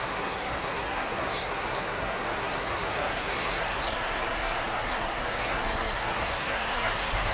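Steady hiss of outdoor background noise, with a few faint, short high chirps in the middle.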